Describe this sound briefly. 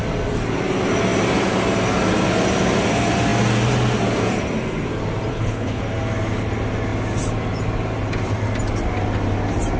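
Off-road truck's diesel engine running while driving, heard from inside the cab.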